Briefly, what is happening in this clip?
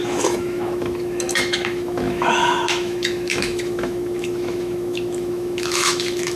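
Close-miked mealtime eating sounds: chewing and mouth clicks as two people eat bulgogi and lettuce wraps, with spoons and chopsticks tapping on bowls and a metal pan.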